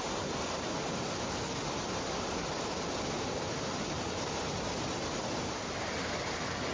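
Waterfall plunging down a rock cliff into a pool: a steady rush of falling water.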